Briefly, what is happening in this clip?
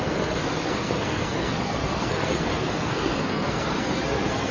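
Silty glacial meltwater river rushing in white-water rapids over rocks, a steady, loud roar of water.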